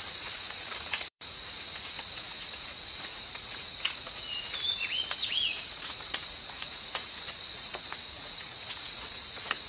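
Steady chorus of insects, like crickets, trilling: one high, even buzz with a pulsing chirp above it. A few short, higher chirps are scattered through it, and the sound drops out completely for a moment just under one and a half seconds in.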